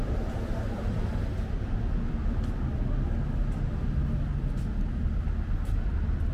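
Busy street ambience: steady traffic noise with indistinct crowd chatter.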